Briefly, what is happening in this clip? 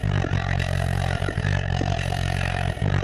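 Car-audio subwoofers (Skar Audio VD-12s) playing a bass-heavy track loud, heard inside the car's cabin.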